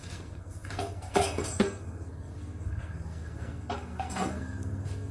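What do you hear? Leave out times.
Metal whisk and beater attachments of a Britânia stand mixer clinking and knocking against the stainless steel bowl and the mixer head as they are handled and fitted: a scatter of sharp clicks.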